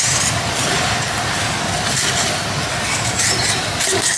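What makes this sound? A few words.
bark peeling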